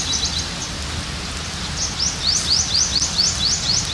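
A bird singing runs of quick, rising chirp notes, about four a second: a short run at the start and a longer one from about halfway on. Underneath is a steady low outdoor rumble.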